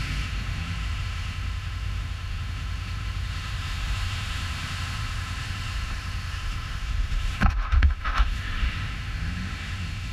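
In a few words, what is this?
ATV engine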